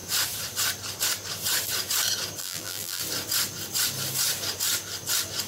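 Boiled potato being grated on the coarse side of a stainless steel box grater: a rasping scrape with each stroke, about two strokes a second.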